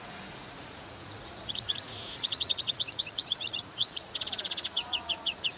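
European goldfinch singing: after a quiet start, a fast run of high twittering notes and trills begins about one and a half seconds in and carries on.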